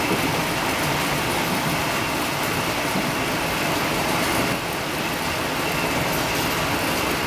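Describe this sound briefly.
Taiwan Railways DR2700 series diesel multiple unit under way, heard from on board: the steady running of its diesel engine mixed with wheel-on-rail noise.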